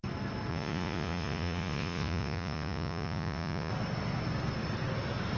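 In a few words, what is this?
background rumble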